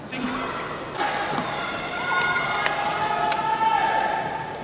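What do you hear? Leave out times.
Badminton rallies: repeated sharp cracks of rackets hitting the shuttlecock, with squeaks of players' shoes on the court floor between strokes.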